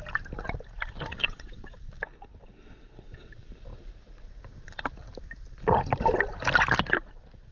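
A hand digging into wet sand in shallow water for tuatua clams: water sloshing and gurgling with gritty crackles of sand and shell. A louder burst of splashing comes about five and a half seconds in.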